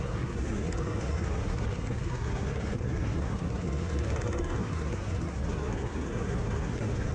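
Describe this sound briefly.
Go-kart engine running at racing speed, heard from the driver's seat.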